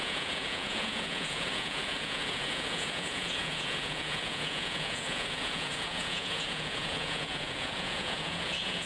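PKP Intercity passenger train hauled by an EU07 electric locomotive pulling into the station, its coaches rolling steadily past with wheel rumble and a faint clatter over the rails.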